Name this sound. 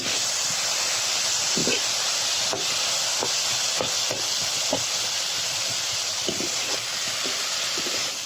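frying food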